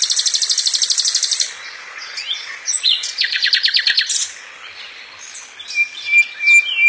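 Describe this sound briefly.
Songbird singing: long phrases of rapid, high trills and chirps, with short pauses between phrases.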